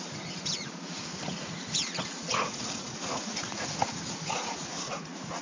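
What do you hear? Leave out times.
Bullmastiff puppy playing with a toy in its mouth: scattered short dog noises and bumps.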